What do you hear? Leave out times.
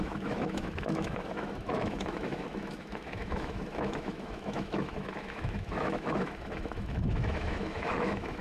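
Mountain bike descending a steep, loose rocky trail: tyres crunching over gravel and stones, with frequent clatters and knocks from the bike over the rough ground.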